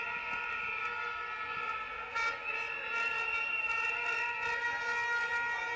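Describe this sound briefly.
Horns blowing a steady, held tone with brief breaks, loud over the noise of a street crowd.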